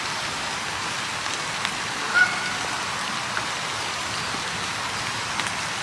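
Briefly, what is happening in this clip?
Steady soft outdoor hiss with a few short bird calls.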